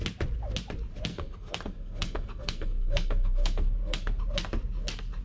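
Skipping rope slapping the ground in a steady rhythm, about two slaps a second.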